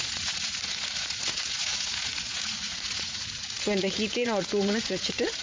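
Chicken pieces sizzling on aluminium foil over a hot grill: a steady hiss with faint crackles, with a voice over it from about three and a half seconds in.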